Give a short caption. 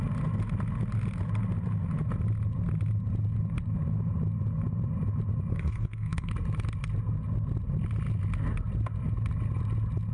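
Wind rumbling over a bike-mounted camera's microphone, with tyre and bicycle noise from riding in a pack on a dirt road.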